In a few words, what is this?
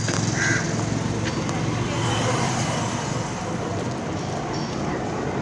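car horn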